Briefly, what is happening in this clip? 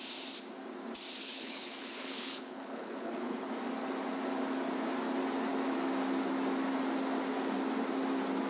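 Gravity-feed paint spray gun hissing as it sprays paint, over a steady hum.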